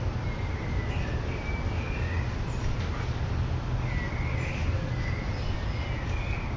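Outdoor bird calls: many faint short chirps, with a louder short sound three times, about three seconds apart, over a steady low hum.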